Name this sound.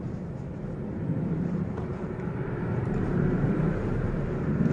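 vehicle engine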